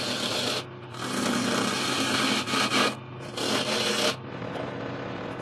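Hand turning chisel cutting into a pine blank spinning on a wood lathe, a rough scraping rasp over the steady hum of the lathe motor. The cutting comes in spells, breaking off briefly about a second in and near three seconds, and dropping lower for a while past the middle.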